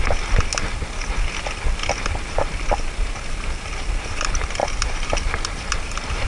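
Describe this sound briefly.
Mountain bike riding over a bumpy dirt trail: a low rumble with many irregular clicks, knocks and rattles as the bike jolts over the ground.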